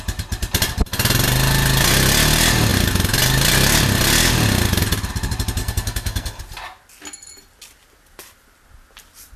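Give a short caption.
Honda Rancher 350's single-cylinder four-stroke engine idling with a steady, even thump through its stock exhaust, shortly after a cold start.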